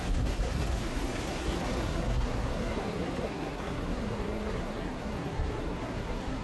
The sea and the fountain